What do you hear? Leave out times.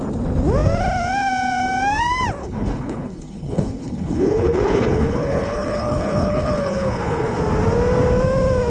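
5-inch FPV quadcopter's brushless motors whining, the pitch sliding up and down with throttle.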